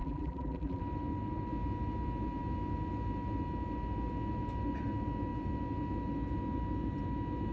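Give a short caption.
Airbus A320neo cabin noise during the climb after takeoff, heard from a window seat beside the engine: a steady deep rush of engine and airflow, with a steady high whine on top.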